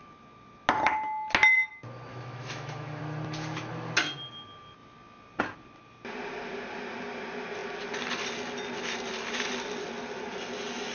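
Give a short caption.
Kitchen handling sounds with a ceramic rice bowl.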